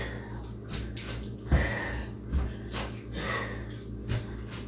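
A person breathing hard from exertion, with quick audible breaths in and out about once a second, and a couple of soft low thumps about one and a half and two and a half seconds in.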